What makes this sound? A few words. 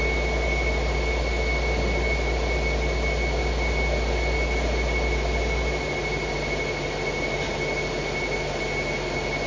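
crane engine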